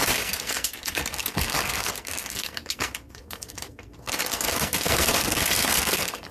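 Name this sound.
plastic packaging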